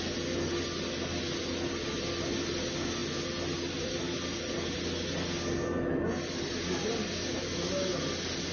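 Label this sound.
compressed air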